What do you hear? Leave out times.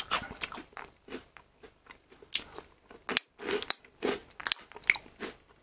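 A person chewing a mouthful of Kellogg's Honey Bsss Pops, honey-coated puffed corn balls in milk, heard as a fast, irregular crackle of crunches.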